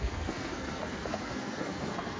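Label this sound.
floodwater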